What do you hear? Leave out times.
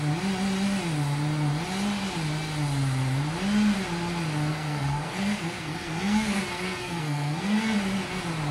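Chainsaw cutting into a tree trunk, its engine speeding up and slowing again and again as it works the cut.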